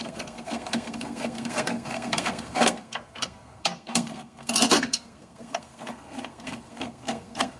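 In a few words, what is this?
ratchet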